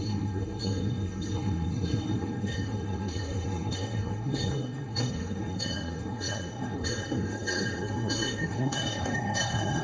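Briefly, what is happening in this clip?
EMD GP38-2 diesel locomotive (KCSM 2051) rumbling past close by.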